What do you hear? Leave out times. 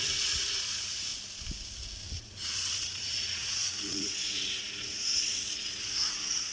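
Water and dosa batter sizzling on a hot tawa as the batter is spread.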